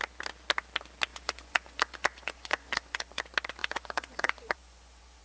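A small group clapping by hand: quick, uneven claps that stop abruptly about three-quarters of the way through, leaving a steady hiss.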